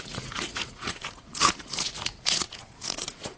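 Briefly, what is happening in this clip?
A person chewing crunchy food, heard close up.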